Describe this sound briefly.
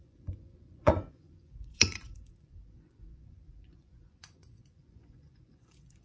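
Several sharp clinks of cutlery and food against a china plate.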